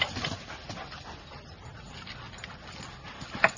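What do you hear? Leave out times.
A dog scrabbling and climbing at a wooden stile, its paws knocking on the wood in a run of short, sharp knocks.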